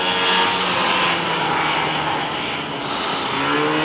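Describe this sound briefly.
Snowmobile engine running steadily.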